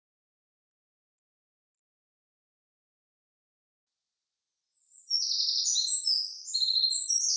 Sound effects > Natural elements and explosions
An edited recording of a European Wren. Edited using RX11.
Field, recording, birds, singing, chirping, wren